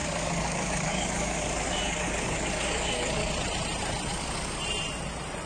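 Steady background noise of a busy town street, with motor traffic running.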